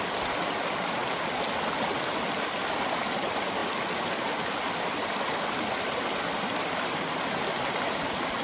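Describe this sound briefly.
Shallow river water rushing steadily over stones and gravel in a riffle.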